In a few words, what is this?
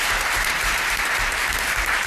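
applause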